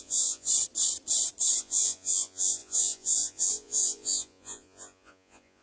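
Rapid, evenly spaced raspy hisses, about three a second, that weaken and stop near the end: the begging calls of greater coucal nestlings.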